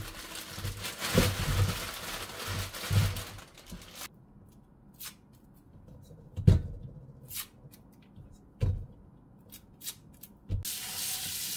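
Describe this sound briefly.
Water running into a steel bowl of lemons in a stainless-steel sink.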